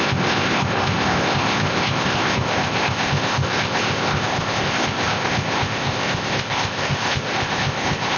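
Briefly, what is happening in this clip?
A band sawmill's power unit running steadily with a dense, even mechanical drone and a fast low pulsing, idling while the log is loaded rather than sawing.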